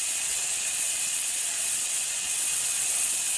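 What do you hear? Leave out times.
Large band sawmill running, its blade sawing lengthwise through a hardwood slab as it is pushed through by hand: a steady, loud, high hiss over the machine's hum.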